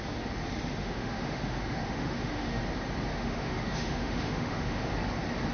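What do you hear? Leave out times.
CC 206 diesel-electric locomotive running with a steady low rumble that slowly grows louder.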